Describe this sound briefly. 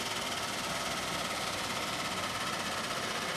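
Double-head pallet stringer notcher machine running steadily, its motors and spinning cutter heads making an even machine noise.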